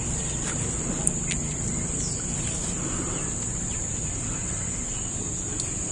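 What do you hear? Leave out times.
Steady high-pitched drone of insects, crickets or cicadas.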